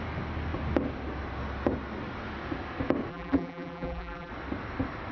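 Distant aerial fireworks bursting: about six sharp booms and cracks at irregular intervals, two of them close together, over a low background rumble.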